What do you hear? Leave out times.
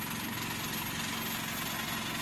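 Diesel engine idling steadily.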